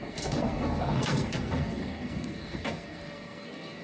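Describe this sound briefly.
CNC lathe's sliding enclosure door being opened.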